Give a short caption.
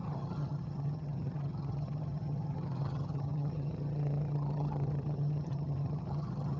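Steady low engine rumble, like a motor vehicle running nearby.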